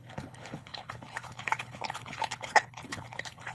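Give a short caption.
Dog eating a wet rice, chicken and vegetable mix from a plastic tub: continuous wet smacking and chewing, made of many quick irregular clicks.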